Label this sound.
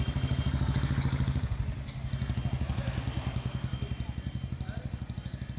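engine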